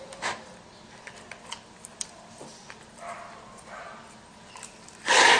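Clear slime being pressed and stretched in a plastic bowl: faint sticky clicks and squelches, with a short, loud rush of noise about five seconds in.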